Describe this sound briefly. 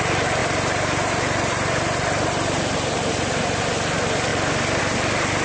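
A small engine running steadily at an even speed, with no change in pitch or loudness.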